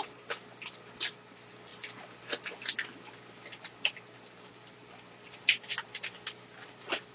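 Snack packaging being opened and handled by hand: faint, irregular crinkles and clicks of wrapper and box, a dozen or so small crackles scattered through.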